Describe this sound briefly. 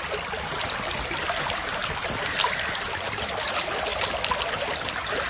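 Shallow stream flowing, a steady rush of rippling water with small splashes ticking through it.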